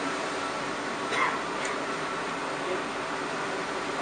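Steady machine noise from sewer-jetting equipment running while it cleans a drain line. Two short sounds come about one and a half seconds in.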